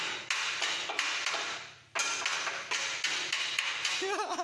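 Hammer blows ringing on metal, struck irregularly a few times a second with a short pause about two seconds in. The blows come from work on a steel folding gate. A brief voice is heard near the end.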